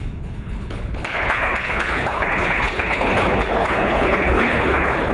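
A small audience applauding. The clapping swells about half a second in, holds steady, and dies away near the end.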